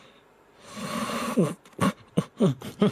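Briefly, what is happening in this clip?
A sleeping Shiba Inu puppy snoring.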